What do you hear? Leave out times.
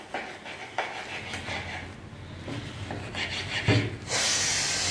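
Kitchen knife cutting red bell pepper on a wooden cutting board, with scattered taps of the blade on the wood and rough scraping.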